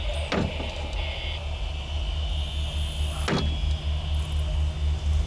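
Two steel four-point throwing stars striking and sticking into a target on a wooden board: one sharp impact about half a second in, and a second one about three seconds later. A steady low hum runs underneath.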